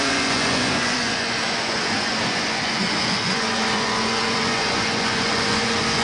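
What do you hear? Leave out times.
Kawasaki ZX-10R inline-four engine at racing speed, with wind rushing over the microphone.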